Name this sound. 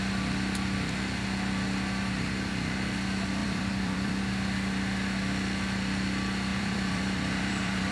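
motor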